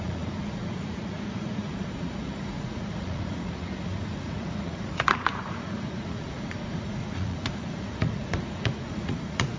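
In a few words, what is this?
die blade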